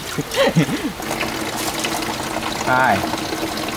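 Water pouring and trickling from a cooking pot, with brief voice sounds about half a second in and again around three seconds.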